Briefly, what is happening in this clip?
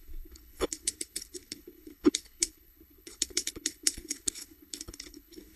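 Scattered light clicks and knocks from ingredients and a knife being handled on a plastic cutting board.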